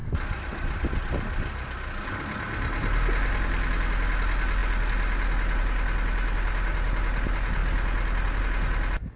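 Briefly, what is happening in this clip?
A 37 hp Bladt diesel driving a sailboat under way, running steadily. In the quieter middle stretch it turns at about 1500 rpm.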